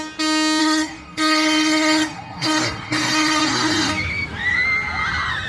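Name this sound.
horn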